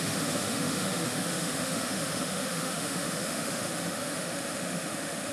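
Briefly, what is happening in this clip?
John Deere 9600 Maximizer combine harvesting wheat with a stripper header: its 7.6-litre diesel engine and threshing machinery running with a steady, loud mechanical drone and a faint steady whine.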